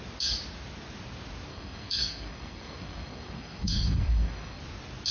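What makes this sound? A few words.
click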